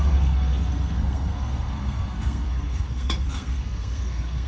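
Low steady outdoor rumble, a little louder at the start, with a few light clicks over it; the sharpest click comes about three seconds in.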